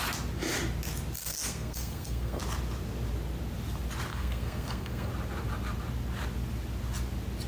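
Pencil scratching on a stretched canvas as lines are drawn and measured against a ruler: a few short strokes in the first two seconds, then only faint scratching.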